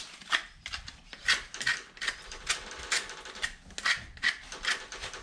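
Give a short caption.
Hoof knife paring the sole of a horse's hoof: a run of short, crisp scrapes in quick repeated strokes as horn is cut away.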